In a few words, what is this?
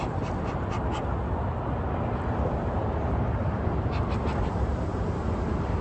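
cordless drill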